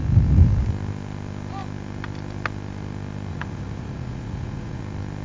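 Wind rumbling on the microphone for about a second, then a steady low hum with a few faint clicks, and the wind rumble coming back at the end.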